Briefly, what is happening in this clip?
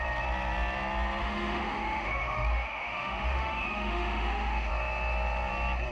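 Lamborghini Super Trofeo race car's V10 engine at full race pace, heard from inside the cockpit.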